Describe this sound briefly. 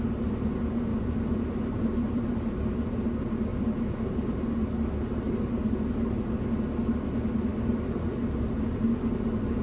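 Diamond DA40 single-engine propeller aircraft's engine and propeller droning steadily on final approach, heard from inside the cockpit.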